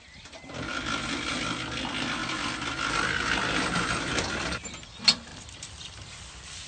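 Small electric cement mixer running with a steady mechanical hum, its drum tumbling a dry grain feed mix. It starts about a second in and stops after about four seconds, followed by a single sharp knock and then a faint hiss.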